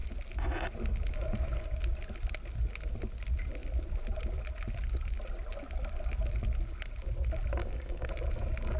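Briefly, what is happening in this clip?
Muffled underwater sound through a waterproof camera housing.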